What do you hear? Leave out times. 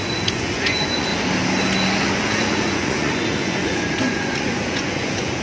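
Steady street traffic noise.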